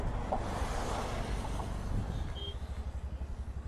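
TVS Ntorq 125 scooter's single-cylinder engine running as the scooter rolls slowly, under heavy wind rumble on the microphone. A louder rush of hiss swells from about half a second to two seconds in.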